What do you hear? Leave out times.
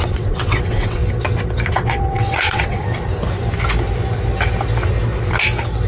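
Sharp clicks of a paper-cutting tool rounding the corners of card-stock journal cards.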